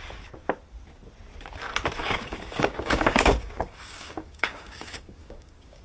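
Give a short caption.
Plastic takeout packaging being opened by hand: wrapping and sealing film torn and crinkled, and plastic lids pulled off takeout containers and set down on a table, in an uneven string of rips, rustles and clicks.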